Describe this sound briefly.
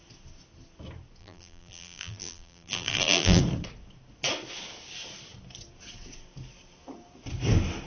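PVC inner secondary-glazing window being slid open and shut inside a sash window: a series of separate sliding scrapes and knocks as the frame moves and seats.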